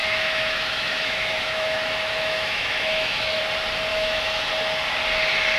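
Embraer E170's General Electric CF34 turbofan engines running at taxi power as the jet rolls slowly: a steady whine at one pitch over a constant rushing noise.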